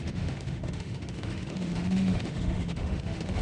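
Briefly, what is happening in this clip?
Rain beating on the windshield of a moving car, heard from inside, over the steady rumble of the car and its tyres on the wet road.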